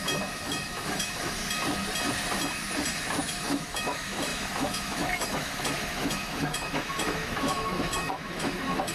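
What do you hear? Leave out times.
Steam train passing close by.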